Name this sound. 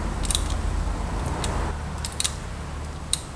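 distributor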